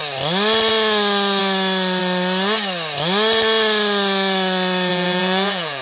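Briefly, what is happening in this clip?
Stihl MS 462 two-stroke chainsaw ripping a log lengthwise.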